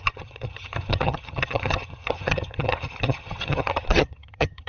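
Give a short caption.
A horse running through a pole-bending pattern on arena dirt, heard from a camera on the rider: a dense, uneven run of hoofbeats mixed with knocks and rattles from the saddle and tack.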